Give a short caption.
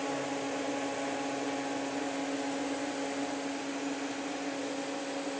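Steady whirring hum of a powered-up DMG Mori Sprint 42 CNC Swiss lathe's motors and cooling fans, with a held hum tone.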